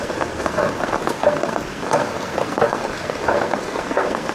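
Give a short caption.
Rain dripping and tapping irregularly on the tent, in scattered single drops rather than a steady downpour.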